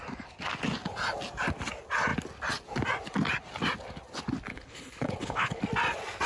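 Dogs barking: a quick, irregular run of short barks, two to three a second, with a short lull about four seconds in.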